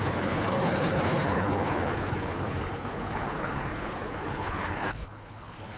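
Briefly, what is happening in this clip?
Road traffic: cars passing on a motorway in repeated swells of tyre and engine noise over a steady low hum, with a few abrupt changes where the sound cuts.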